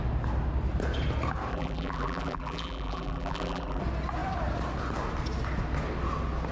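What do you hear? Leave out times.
Pickleball paddles striking the plastic ball, heard as sharp pops scattered irregularly through play, over background chatter of voices.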